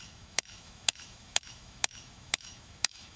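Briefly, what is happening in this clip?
Steel mallet swung two-handed onto the top of a steel stake, driving it into the ground.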